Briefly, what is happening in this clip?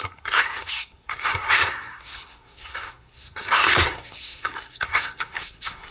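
Losi Mini-T 2.0 1/18 RC truck's brushless motor and gear drivetrain in several short, uneven throttle bursts as it is driven back and forth.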